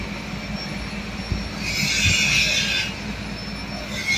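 TIG (argon arc) welding at a pipe joint: the arc hissing with a thin high whine that swells twice, about two seconds in and again near the end, over a steady low hum.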